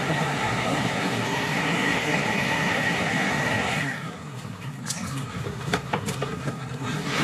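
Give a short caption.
Handheld butane canister torch flame hissing steadily on a copper pipe joint at a refrigerator compressor.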